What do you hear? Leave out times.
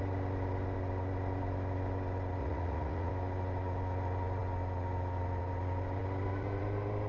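Suzuki GSX-R1000 K2 inline-four engine running while being ridden, its pitch rising and falling several times, over a steady low rumble.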